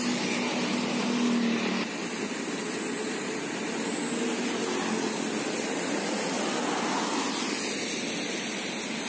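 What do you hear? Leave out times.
Steady road traffic on a wet road: motorcycles, buses and trucks driving past, their engines mixed with the hiss of tyres on wet asphalt, with a few louder passes.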